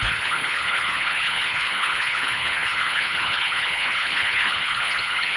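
Steady rain, an even hiss with a few faint drips, which cuts off abruptly near the end.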